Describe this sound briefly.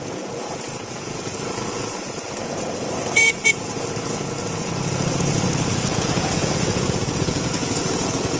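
Dirt bike engines running and growing steadily louder as they draw closer.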